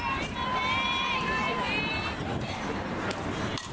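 Spectators shouting drawn-out cheers of encouragement, one long held call in the first half, then a single sharp crack of a softball bat hitting the pitch near the end.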